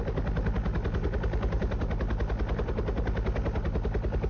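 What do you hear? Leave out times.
Steady rotor noise: a fast, even low chopping over a low hum, unchanging in level throughout.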